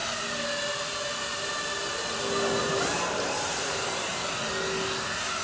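A toy RC quadcopter's four small electric motors and propellers whirring steadily, their pitch wavering as the throttle changes.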